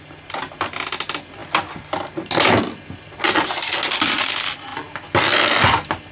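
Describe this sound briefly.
Hard plastic clicking and clattering, with several longer scraping rasps, as the dismantled Apple keyboard's plastic base and circuit board are handled while its cable is worked free.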